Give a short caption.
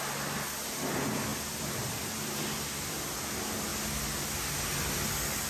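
A car wash's high-pressure spray wand blasting water onto a car, a steady hiss of spray over a steady low hum.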